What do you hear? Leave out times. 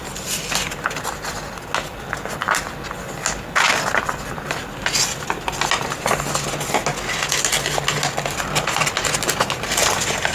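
Sheet of paper being folded and creased by hand: intermittent crinkling and crisp rustles as folds are pressed flat, in short clusters with quiet spells between.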